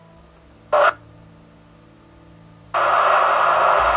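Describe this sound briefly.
Midland 203 CB radio's speaker receiving on channel 19.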